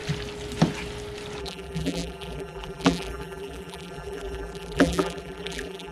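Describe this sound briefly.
Pork, red peppers and green onions sizzling in a skillet as they are stir-fried.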